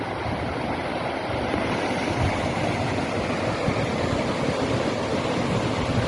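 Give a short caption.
Rain-swollen water pouring over a series of stepped concrete weirs, a steady rushing and splashing.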